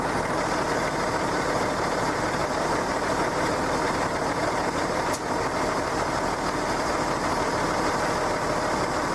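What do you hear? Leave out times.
Deutz-Fahr tractor's diesel engine idling steadily.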